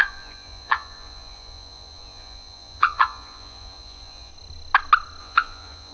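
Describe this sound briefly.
Turkey calling.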